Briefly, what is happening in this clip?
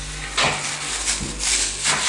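Plastic bag crinkling and rustling as a wrapped item is handled and set on the metal pan of a mechanical dial scale.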